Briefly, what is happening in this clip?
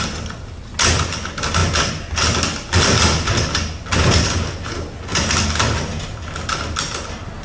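Irregular metallic clicking and clattering from a ZF 5HP24 automatic transmission's A clutch hub being turned and worked down into the clutch drum until it seats.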